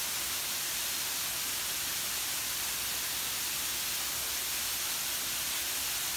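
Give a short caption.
Man-made waterfall pouring down rockwork.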